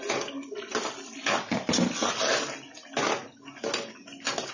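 A metal spoon stirring crushed tomato into fried onions in a cooking pot: wet sloshing with irregular scrapes and clinks of the spoon against the pot.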